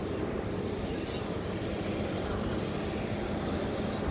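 Steady low rumble and constant hum from a passenger train standing at the platform.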